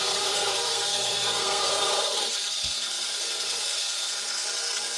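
Ameribrade 2x72 belt sander running with a metal tab ground against the abrasive belt, a loud steady grinding hiss. The grinding eases about two and a half seconds in, and there is a brief low thump near three seconds in.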